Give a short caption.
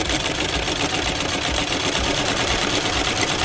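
Chaika 144A sewing machine running at a steady speed, sewing a decorative stitch pattern on fabric.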